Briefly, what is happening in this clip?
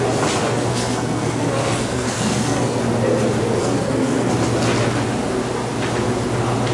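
Steady hiss with a low electrical hum in a lecture room, broken by a few brief faint scrapes.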